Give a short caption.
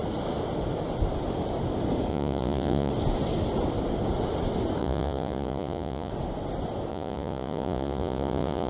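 Sea surf washing against a rocky shore, with wind buffeting the microphone. It is a steady rush that swells and eases.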